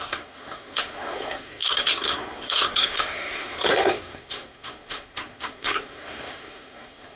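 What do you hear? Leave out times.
Irregular metallic clicks, clinks and rattles of tools and metal fittings being handled at an oil burner's fuel pump, with no burner running.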